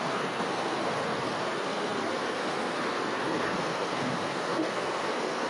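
Steady, even rushing noise with no rhythm or pitch, and one brief faint sound about four and a half seconds in.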